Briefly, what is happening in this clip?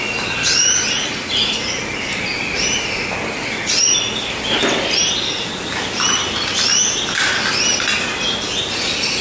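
Many canaries chirping and calling together, short overlapping calls with a few knocks among them.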